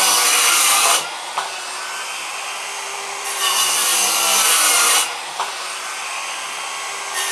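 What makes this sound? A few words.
circular saw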